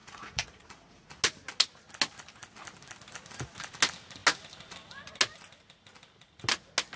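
Airsoft guns firing single shots, sharp short cracks at irregular intervals, about a dozen in all.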